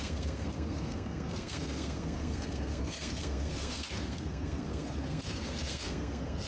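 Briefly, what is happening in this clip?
Thin plastic shopping bag crinkling and rustling in irregular bursts as it is handled and hooked onto a plastic handle, over a steady low hum.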